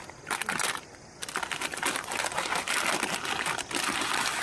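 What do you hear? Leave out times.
A plastic noodle packet crinkling and rustling, with crackling snaps as dry noodles are broken into a metal cooking pot.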